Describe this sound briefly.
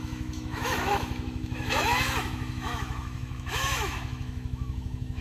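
Electric RC speedboat's Racestar brushless motor, running on a 3S battery, driving the boat in tight circles on the water.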